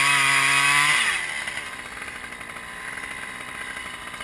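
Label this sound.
chainsaw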